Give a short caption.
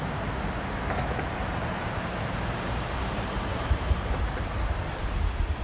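Fire engine siren in a slow rising and falling wail.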